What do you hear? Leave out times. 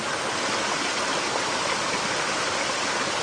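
Small waterfall falling down a rock face onto boulders: a steady, even rush of water.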